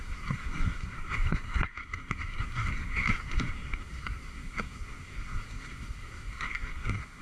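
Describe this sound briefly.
Mountain bike rolling over sandy, bumpy singletrack: a rumbling of tyres and wind on the microphone, broken by frequent irregular clicks and rattles as the bike jolts.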